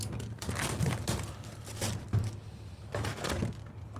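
Plastic shrink wrap on a cardboard trading-card box being slit with a blade and peeled off, and the box opened: an irregular run of crinkles and sharp crackles.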